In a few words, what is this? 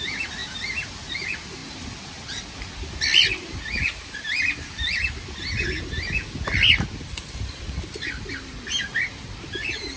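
bird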